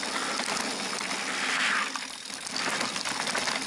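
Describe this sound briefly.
Mountain bike ridden fast along a dirt forest trail: continuous tyre-rolling and rattling noise over the bumps, with a few brief lulls.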